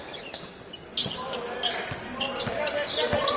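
A basketball dribbled on a hardwood gym floor, a series of short bounces, with voices of players and crowd in the background.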